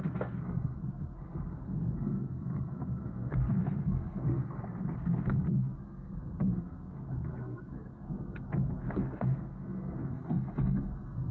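Low, steady rumble around a small fishing boat on the water, with water splashing at the hull and scattered short knocks, busiest midway and again near the end.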